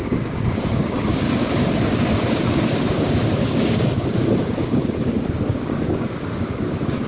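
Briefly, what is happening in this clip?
Waves breaking on a lake shore in choppy water, with wind buffeting the microphone.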